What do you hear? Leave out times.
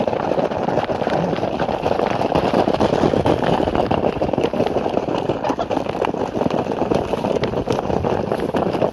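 A flock of chickens pecking grain off a corrugated sheet and plastic feed trays: a dense, continuous patter of beak taps.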